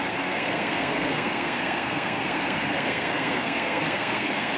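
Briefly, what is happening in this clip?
Waterfall rushing steadily: an even, unbroken noise of falling water.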